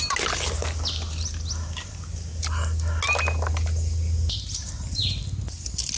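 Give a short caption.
A metal spoon clinking and knocking against a metal pot while boiled eggs are scooped out of the water, over a steady low rumble.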